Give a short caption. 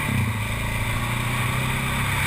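Motorcycle engine running at a steady cruise, with wind rushing over the microphone.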